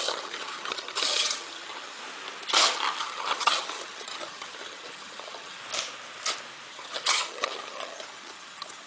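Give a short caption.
Kittens at play with a plastic ball-track toy: a series of irregular clatters and knocks as the ball rattles in its track and paws scrabble on the laminate floor.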